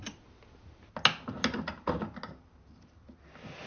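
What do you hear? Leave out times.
Small handling clicks and knocks.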